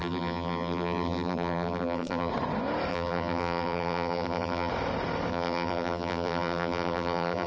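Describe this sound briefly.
Two drag-race cars' engines running loud at the starting line, revved several times with rising pitch.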